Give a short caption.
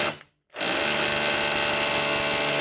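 Bosch GBH 18V-EC Compact SDS-plus rotary hammer drill running in three bursts.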